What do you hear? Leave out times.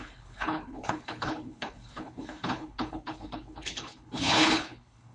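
Quick, irregular rubbing and scraping strokes of hands working over a plastic sign panel on a workbench.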